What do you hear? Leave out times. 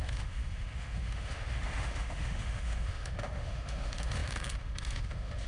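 Wind buffeting the microphone and mountain-bike tyres rolling fast over a dirt forest trail: a steady deep rumble, with scattered clicks and rattles from the bike over bumps.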